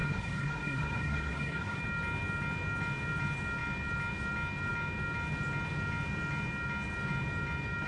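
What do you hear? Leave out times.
Freight train of open-top coal cars rolling steadily past, a continuous low rumble of wheels on rail. A steady high-pitched whine holds unchanged over it.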